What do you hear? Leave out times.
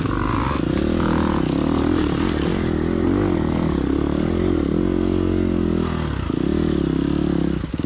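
Enduro motorcycle engine running hard, its revs rising and falling again and again, with a steady rushing noise over it.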